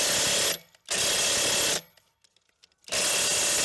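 Kress 3/4-inch cordless impact wrench hammering on a 30 mm tractor wheel nut in three bursts of about a second each, with short pauses between. The nut does not break loose.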